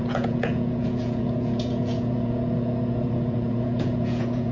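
Steady low electrical hum in a small room, with two light clicks about half a second and just under half a second in.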